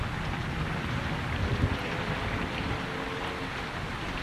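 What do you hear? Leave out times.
Heavy rain pouring down with low rumbles of thunder now and then.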